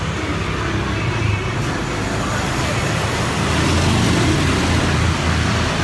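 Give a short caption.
Road traffic.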